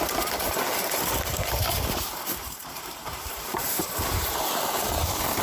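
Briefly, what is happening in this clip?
Snow crunching underfoot while walking, a dense run of small crisp crackles.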